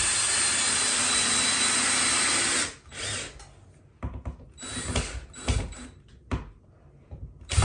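Cordless drill-driver running steadily for about three seconds, driving a screw into a sheetrock ceiling patch, then a brief second burst. After that come short, irregular knocks and bumps.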